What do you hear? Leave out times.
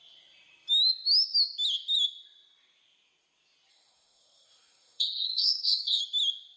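Oriental magpie-robin singing.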